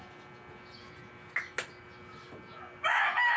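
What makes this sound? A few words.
rooster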